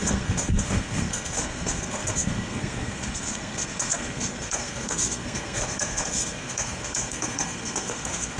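Marker pen writing on paper: a run of short scratchy strokes as words are written out letter by letter, with a low thump about half a second in.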